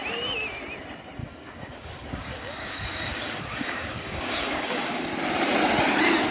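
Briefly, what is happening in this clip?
A 1/8-scale RC buggy fitted with a 70 mm electric ducted fan, making a high electric whine like a vacuum cleaner that swells and fades as the throttle is worked. It surges loud several times.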